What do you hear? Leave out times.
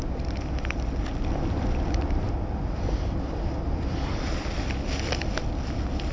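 Steady low wind rumble buffeting the microphone, with a few faint clicks now and then.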